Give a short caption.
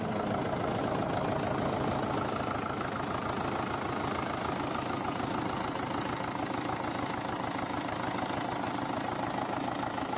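Tractor engine sound, running steadily at idle with a fast, even chugging.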